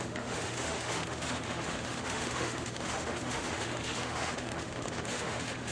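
Wind buffeting the microphone, a loud steady rushing noise with a low steady hum underneath.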